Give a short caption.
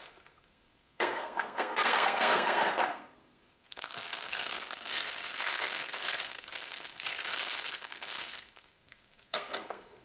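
Thin clear plastic bags crinkling as hands handle and unwrap them. The crinkling comes in bouts.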